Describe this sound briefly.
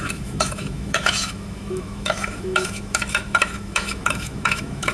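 Metal spoon tapping and scraping against a small dish and bowl as dry spice powders are pushed out and into the bowl.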